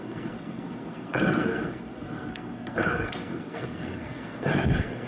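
Chuck key turning the camlock cams on a lathe spindle nose to lock a 5C collet chuck in place: a few separate metallic knocks and sharp clicks as the cams are snugged up.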